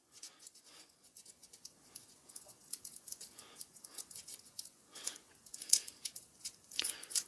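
Sandpaper rubbed by hand against the end of a small brace piece: a faint, irregular scratching of short strokes, a little stronger in the second half. The surface is being scuffed so that epoxy will grip it.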